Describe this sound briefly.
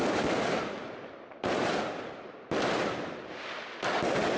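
Lesli Thunder Kong Brutus firework battery firing shot after shot.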